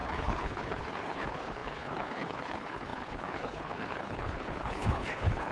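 Steady rain falling, heard as a continuous even hiss, with a couple of soft thumps about five seconds in.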